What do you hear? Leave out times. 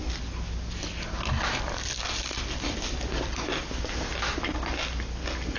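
Close-miked eating sounds of a soft flour tortilla fish taco with shredded cabbage being bitten into and chewed.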